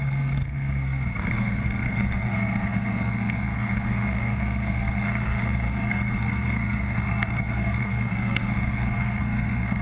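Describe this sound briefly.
Vehicle engine heard onboard, running steadily at low cruising revs.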